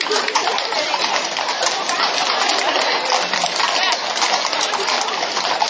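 Hooves of a group of ridden horses clip-clopping on a wet paved street, a dense, irregular run of sharp knocks, with onlookers talking underneath.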